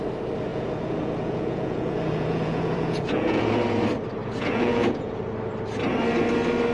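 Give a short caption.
Heavy-duty rotator wrecker's diesel engine running steadily under a hydraulic load as it winches a stuck backhoe.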